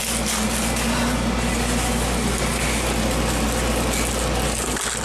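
Steady low hum and hiss of background noise, with a few light clicks in the first second.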